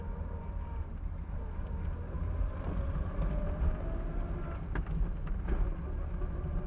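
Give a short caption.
A vehicle driving, recorded by its dashcam: a deep steady road and engine rumble.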